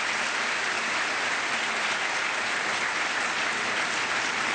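Congregation applauding: a dense, steady clapping that holds an even level.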